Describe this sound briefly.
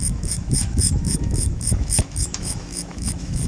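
Spinning reel under load from a hooked fish.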